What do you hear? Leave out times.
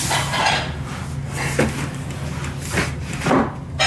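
Wooden chair-rail moulding being pressed and shifted against beadboard panelling by hand: scraping and rubbing of wood on wood, with a few sharp knocks.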